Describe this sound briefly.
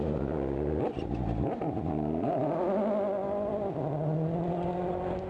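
World Rally Cars' turbocharged engines running hard as the cars pass on a gravel stage, the engine note repeatedly climbing and dropping through gear changes. One car's pass is followed, after a brief gap, by another's.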